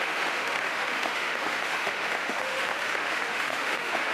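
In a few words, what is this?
applause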